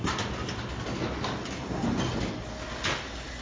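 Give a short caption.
A commuter train's sliding doors closing, with a few sharp knocks.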